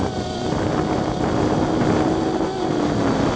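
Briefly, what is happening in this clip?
Hubsan X4 quadcopter's small electric motors and propellers whining, heard close up from its own onboard camera, the pitch wavering up and down over a rush of propeller noise.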